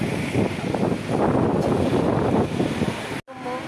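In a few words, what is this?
bus traffic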